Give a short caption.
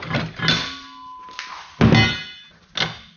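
Angle grinder beveling the edges of a steel bracket held in a vise.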